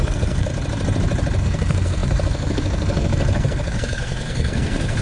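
Fishing boat's diesel engine idling steadily, with a fast even pulse.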